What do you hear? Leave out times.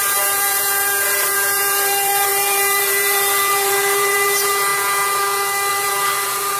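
Windcam multi-spindle CNC wood carving router running, its spindles giving a steady high whine over the hiss of the bits cutting into the wooden blocks.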